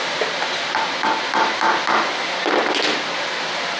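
Small hard parts being tapped and knocked on a workbench: five sharp taps about four a second, each with a short ringing tone, then a quick cluster of knocks.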